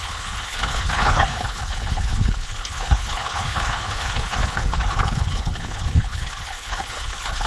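Water poured from a plastic jug running down a small aluminum sluice box, washing gold-bearing sand over the magnetic riffles: a steady trickle and splash, with a low rumble underneath.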